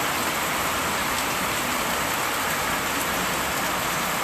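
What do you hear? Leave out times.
Steady rain falling, an even unbroken hiss.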